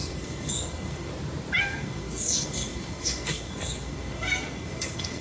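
Domestic cat meowing: a short meow about one and a half seconds in and another near the end, with brief high squeaks in between.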